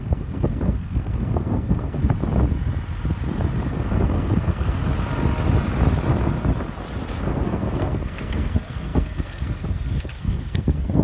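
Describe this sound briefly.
Case tractor pulling a Şakalak ŞK-HM 18 grain seed drill while sowing.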